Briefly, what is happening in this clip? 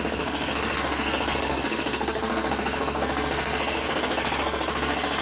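Jackhammer running loudly at close range. It stops and starts in short runs.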